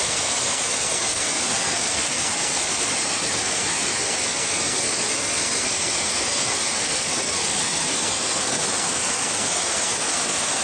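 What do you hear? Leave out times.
Laurel Falls, a waterfall cascading over rock ledges close by: a steady, loud rush of falling water.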